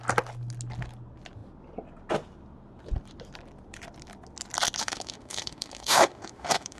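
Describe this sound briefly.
Foil trading-card pack wrappers crinkling as packs are handled and pulled from a box.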